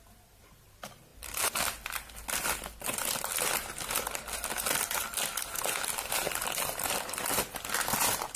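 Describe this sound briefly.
Foil packets and a cardboard box crinkling and rustling as they are handled, with sharp crackles and a little tearing.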